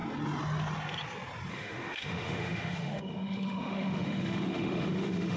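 A steady motor-like hum runs throughout, growing a little louder, with one sharp metallic click about two seconds in as hand tools work the drum brake shoes and their return springs.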